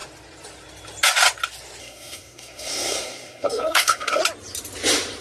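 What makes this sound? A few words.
metal clank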